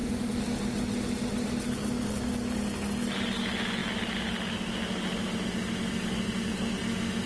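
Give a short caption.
DJI F450 quadcopter's electric motors and propellers whirring steadily in flight, heard from a camera on the frame.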